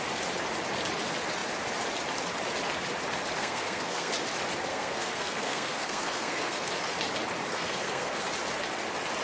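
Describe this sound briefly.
Steady rain falling, a faint even patter with the odd single louder drop.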